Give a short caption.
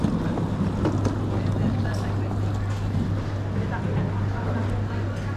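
Airport terminal ambience: a steady low hum under a wash of indistinct crowd chatter, with scattered faint clicks.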